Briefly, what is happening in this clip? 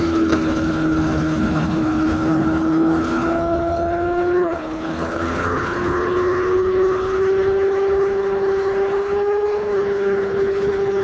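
Yamaha R6's inline-four engine at high revs, recorded on the bike, its pitch climbing under acceleration and sagging into corners.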